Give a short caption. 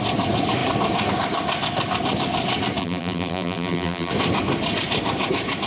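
Diesel locomotive engine running under power a coach or two ahead, with a fast, even chugging beat and a steady tone over it.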